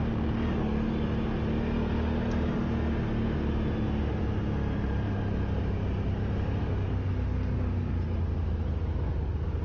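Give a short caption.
4x4 vehicle driving off-road, its engine running steadily with a strong low rumble and small rises and falls in engine pitch.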